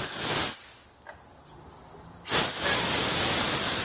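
Aerosol carburetor cleaner spraying in two bursts, a short one at the start and a longer one of nearly two seconds from about two and a half seconds in, flushing out the Dellorto carburetor's jets.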